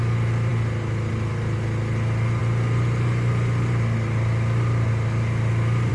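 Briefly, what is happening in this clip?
Vehicle engine running at a steady speed while driving slowly along a dirt road.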